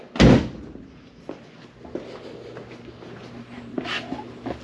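Shop handling noises: one loud thump about half a second in, then quiet shuffling and a few small clicks and knocks over a faint steady hum.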